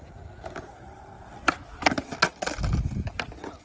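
Skateboard on a concrete flat: a run of sharp wooden clacks of the board popping and slapping down, starting about one and a half seconds in, with a short low rumble of the wheels near three seconds.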